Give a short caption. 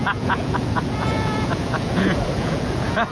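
People laughing in short runs of 'ha-ha' bursts.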